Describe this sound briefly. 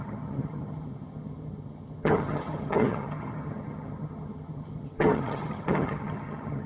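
Distant artillery fire.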